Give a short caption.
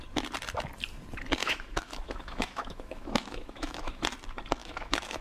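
Biting into and chewing red jelly balls.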